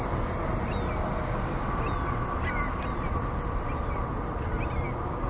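Steady low background rumble with a few faint, short high chirps.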